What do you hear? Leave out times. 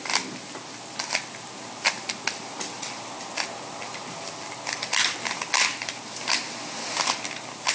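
Plastic Rubik's cube layers being turned by hand.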